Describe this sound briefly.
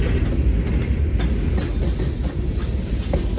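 A freight train's boxcars rolling past, their steel wheels clicking over the rail joints in a steady rumble.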